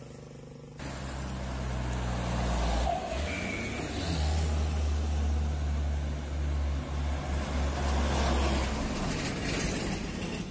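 A diesel cargo truck's engine running loud and low as the truck comes down through the bend and passes close by, then fading near the end.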